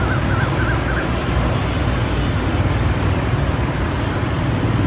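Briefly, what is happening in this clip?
Outdoor ambience.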